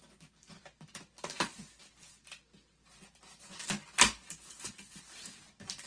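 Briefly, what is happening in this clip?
A cardboard shipping box being cut open with a knife: the blade slitting the packing tape and the cardboard flaps scraping and rustling, with an irregular run of clicks and a few sharp knocks.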